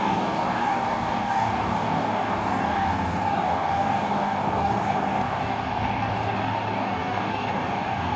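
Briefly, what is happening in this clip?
Hoover Dynamic front-loading washing machine on its final spin, set to 1400 rpm: the motor and drum run with a steady high whine.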